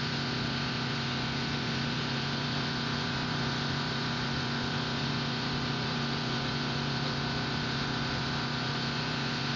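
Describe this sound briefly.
A piston engine idling steadily, a constant low hum with a steady stack of tones.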